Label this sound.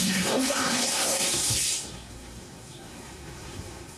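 water tap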